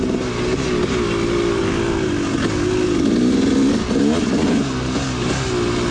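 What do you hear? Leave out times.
Dirt bike engine revving up and down continuously while riding a trail.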